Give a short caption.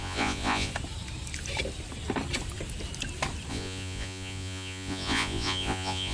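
Steady low rumble of wind on the microphone, with scattered knocks and rustles from a man working a lift net and bucket on a bamboo platform over water.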